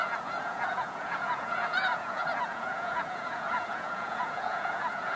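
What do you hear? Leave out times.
A large flock of snow geese calling, a continuous chorus of many overlapping honks.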